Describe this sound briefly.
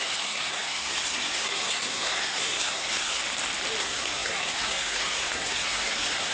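Steady rain falling on wet ground: an even hiss with scattered taps of single drops.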